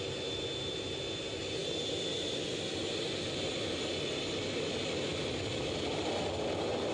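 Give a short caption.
F/A-18 Hornet's twin jet engines running with a steady high whine over a continuous rush.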